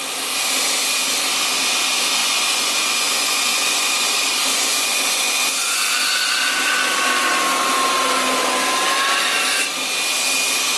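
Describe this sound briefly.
A 6-inch bench grinder with a belt linisher attachment spins up.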